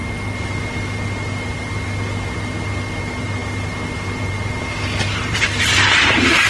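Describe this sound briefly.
Steady low room hum with a faint high whine.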